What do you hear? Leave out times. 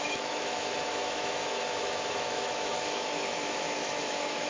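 Belt grinder running while a steel horseshoe is ground against its abrasive belt, a steady machine whine with a continuous grinding hiss.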